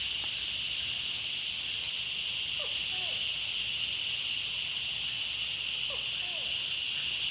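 Forest ambience: a steady high insect drone, with a short call of two or three quick notes from a bird, heard twice about three seconds apart.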